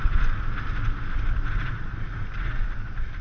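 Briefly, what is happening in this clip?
Mountain bike riding fast down a rough dirt trail, heard from a mounted action camera: steady wind rumble on the microphone with constant rattling and sharp knocks as the bike hits bumps.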